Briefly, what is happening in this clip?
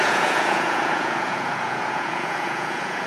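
Road traffic passing.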